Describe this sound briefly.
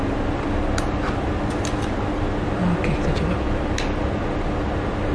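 Scattered light clicks and taps from handling a Sony Alpha 7S II mirrorless camera while swapping in another battery and trying to switch it on, over a steady low hum.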